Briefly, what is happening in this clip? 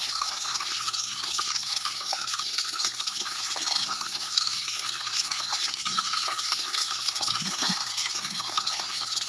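Water trickling and splashing steadily from a thin hose into a water-filled tank.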